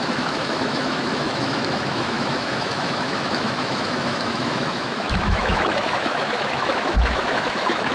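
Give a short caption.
Mountain stream running over rocks, a steady rushing of water.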